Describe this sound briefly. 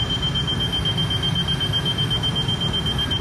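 A steady high alarm tone, typical of the Mooney M20J's landing gear warning horn, sounds over a loud low electric hum as the gear retracts during a gear swing.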